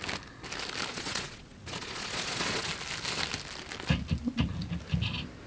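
Thin clear plastic bag crinkling and rustling as it is pulled off a small plastic figurine, in two stretches: a short one at the start and a longer one from about two seconds in, then softer rustles.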